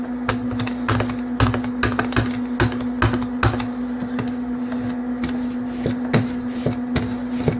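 Hand ink brayer being lifted and rolled over and over across glossy photo paper, with sharp irregular clicks and taps about one to two a second as the roller comes down and lifts off. A steady low hum runs underneath.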